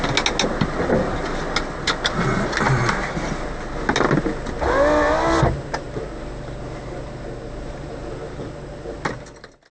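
Street sound picked up by a stationary dashcam: a steady background with scattered clicks and knocks, and a brief squeaky warble about four and a half seconds in. It cuts off to silence about nine and a half seconds in.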